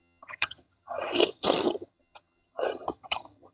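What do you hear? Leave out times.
Close-miked ASMR chewing of pork and rice: a rapid run of wet mouth clicks and smacks, with three louder, longer crunchy chews.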